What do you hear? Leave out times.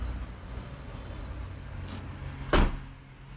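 Suzuki Swift VXi engine running at idle with a steady low hum.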